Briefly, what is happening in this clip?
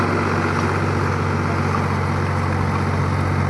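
Zetor Proxima tractor's diesel engine running under load, mixed with the clatter and whoosh of a Mengele manure spreader's beaters throwing out manure.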